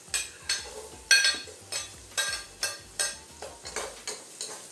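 A metal spoon clinking and scraping against a ceramic plate and the rim of a pot as chopped onion is pushed off the plate into the pot, then stirring. Sharp clinks come two or three a second, some with a brief ring.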